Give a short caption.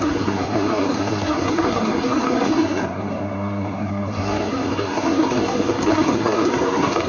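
Drill press running with a countersink cutting a chamfer into a metal plate: a steady motor hum with a scraping cutting noise on top, in three spells with short breaks between them.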